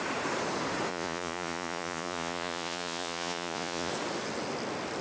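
Ocean surf breaking and washing through the shallows, with one wave surging in louder about two and a half seconds in.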